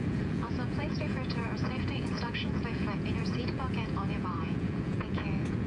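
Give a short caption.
Cabin crew PA announcement spoken over the steady low hum of an Airbus A350-900 cabin at the gate.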